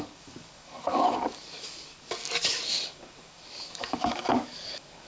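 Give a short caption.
Hands and a thin plastic spreader working wood glue into a crack in a wooden panel on a workbench: scattered light taps, clicks and short scrapes.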